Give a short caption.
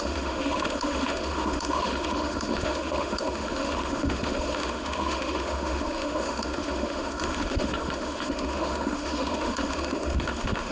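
Mountain bike on a rough trail heard from a camera on the bike or rider: a steady rush with frequent sharp clicks and knocks of the bike rattling over bumps.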